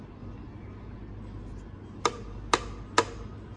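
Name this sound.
stage light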